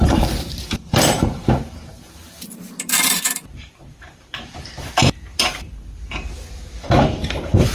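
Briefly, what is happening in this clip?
Metal electric-scooter parts being handled on a workbench: irregular clinks and knocks as the steel frame, motor and brackets bump together and against the bench.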